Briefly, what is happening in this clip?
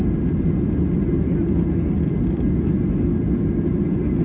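Boeing 737-900's CFM56-7B jet engines at takeoff power during the takeoff roll, heard inside the cabin over the wing.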